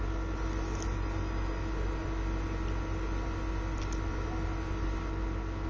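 Steady electrical mains hum and noise from the recording setup, with two faint sharp clicks about one second and three and a half seconds in.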